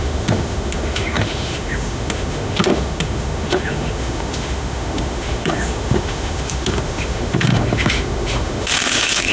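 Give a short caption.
Chocolate bars snapped into squares by hand over an aluminium pot: sharp snaps at irregular intervals as pieces break off and drop onto the heap.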